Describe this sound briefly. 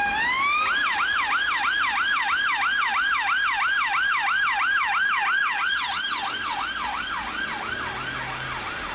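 UK police car sirens.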